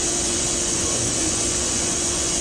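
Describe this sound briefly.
Automated electric-motor stator assembly machinery running: a steady hiss and a constant hum.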